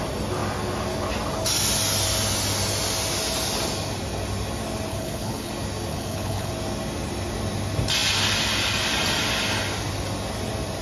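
PUR glue rolling line machinery running with a steady hum. Two loud hisses cut in suddenly, about one and a half seconds in and again about seven and a half seconds in, each lasting a second or two and fading.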